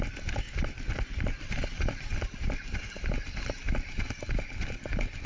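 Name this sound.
footsteps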